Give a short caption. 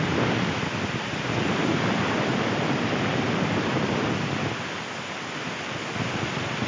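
Compressed air hissing from an air hose blown over a car engine to clear off dust.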